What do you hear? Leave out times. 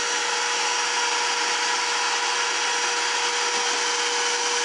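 Husky wet/dry shop vacuum running steadily.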